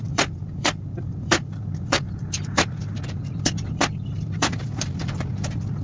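Pneumatic nail gun firing nails into a wooden frame: about ten sharp shots, irregularly spaced, roughly one every half second to second, over a steady low hum.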